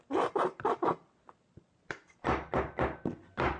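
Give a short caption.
A plastic dish-soap bottle being squeezed and shaken over a plastic tub: short knocks and thuds in three bursts.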